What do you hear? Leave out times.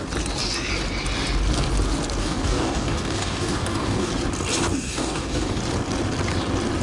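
Mountain bike rolling along asphalt: steady rushing wind noise on a bike-mounted microphone with tyre hum, and many small rattles and clicks from the bike.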